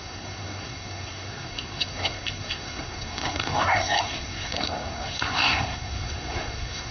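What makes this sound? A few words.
horse hooves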